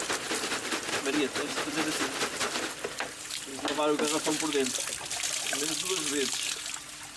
A family collects natural water from a spring of superficial origin that runs through the Fountain of St. John in Luso, Portugal.
They fill several plastic bottles with Luso's water to consume at home.